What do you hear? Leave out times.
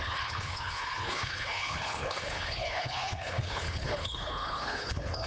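Live basketball play in a large sports hall: the ball bouncing on the wooden court, sneakers squeaking and players calling out.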